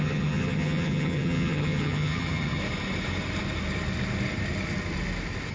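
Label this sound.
outboard motor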